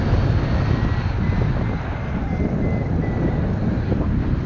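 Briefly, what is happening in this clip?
Airflow buffeting the microphone during a paraglider flight: a steady rush of wind noise.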